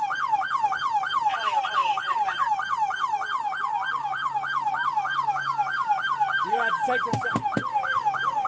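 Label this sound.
siren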